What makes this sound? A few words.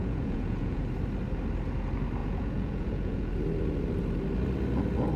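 motorcycle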